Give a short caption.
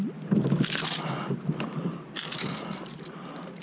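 A hooked bass thrashing on the line, its lure and hooks rattling and jangling in three short bursts.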